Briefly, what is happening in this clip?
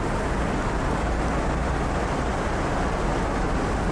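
Steady city street traffic: vehicle engines running and passing with a constant low rumble.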